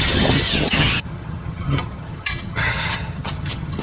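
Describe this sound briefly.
Angle grinder cutting off the excess length of a bolt: a loud grinding rush with a whine that dips and rises as the disc bites.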